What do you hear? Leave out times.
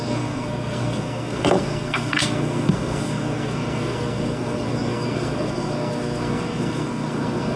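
A steady low hum in a small room.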